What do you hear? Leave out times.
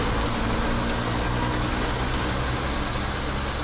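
Nissan Diesel PF6TB turbo-diesel engine of a Tadano GT550E truck crane running steadily under way, heard from inside the cab with the side window partly open, with road and wind noise over the low engine drone.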